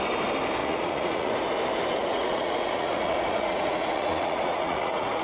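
A steady mechanical din of a model truck's engine sound from its sound module, over the continuous noise of a busy exhibition hall.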